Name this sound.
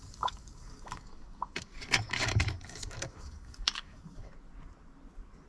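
coolant gurgling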